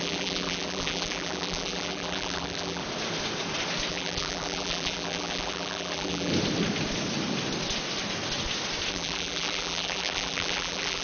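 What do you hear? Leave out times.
Heavy rain shower pouring steadily onto a tiled terrace and roofs, a dense, even hiss of falling water.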